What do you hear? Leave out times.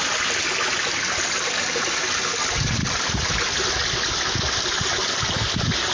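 A steady trickling of running water.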